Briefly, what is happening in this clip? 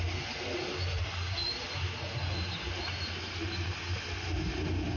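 REL C600H crawler drill rig running: a steady, heavy mechanical rumble that swells and eases, with a thin high whine over it.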